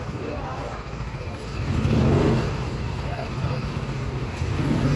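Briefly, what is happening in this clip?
Go-kart engines running on the track, swelling and fading several times as karts pass, with voices in the background.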